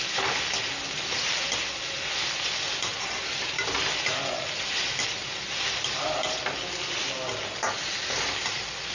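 Chopped onions and spring onions sizzling in oil in a stainless-steel kadai, stirred with a spatula that scrapes and clicks against the pan now and then as they are lightly sautéed.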